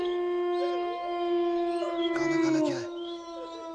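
A dog howling: one long, drawn-out howl held at a nearly level pitch, dipping slightly about three seconds in. A short noisy rustle sounds about two and a half seconds in.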